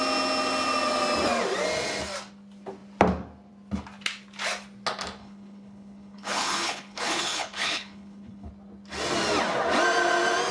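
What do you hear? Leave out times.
Cordless drill running as it drills into a wooden board.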